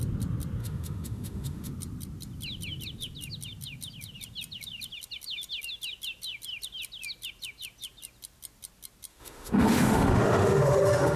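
Soundtrack outro: a big closing hit fades away, then a steady ticking at about five ticks a second, with quick chirps layered over the middle. A loud burst of sound comes near the end.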